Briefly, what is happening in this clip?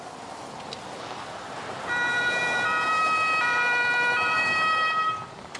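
Police car pulling up with its German two-tone siren (Martinshorn) sounding.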